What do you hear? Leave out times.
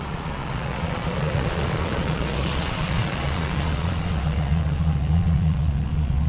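Ram 1500 Express pickup's 5.7-litre Hemi V8 running at low speed as the truck drives past.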